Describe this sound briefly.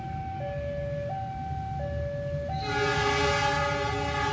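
KAI CC 206 diesel locomotive horn sounding two long blasts.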